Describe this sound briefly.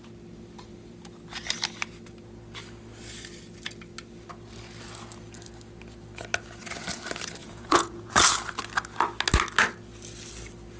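Hands handling small plastic slime tubs and lids: scattered clicks, knocks and crinkles of plastic.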